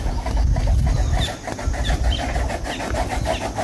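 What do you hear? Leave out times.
Outdoor rural ambience.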